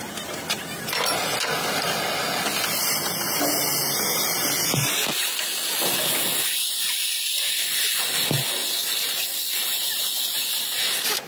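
A steady hiss with a few light metallic clinks, then near the end sharp sledgehammer blows on a hot rivet in a steel truck frame rail.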